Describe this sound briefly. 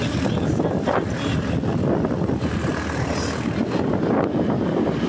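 Motorcycle running steadily while riding along a road: engine noise mixed with road and wind rush.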